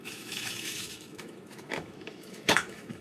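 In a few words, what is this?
rustling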